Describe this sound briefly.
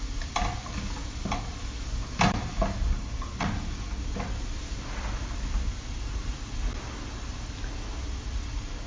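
Chopped mushrooms, onions, garlic and herbs sizzling in a stainless steel frying pan over a gas flame.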